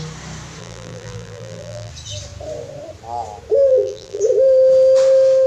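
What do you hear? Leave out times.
Young barbary dove (puter pelung) cooing: a few short wavering notes.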